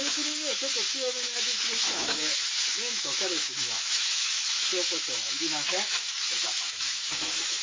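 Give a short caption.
Noodles, cabbage and pork sizzling steadily in a hot frying pan, stirred and tossed with chopsticks.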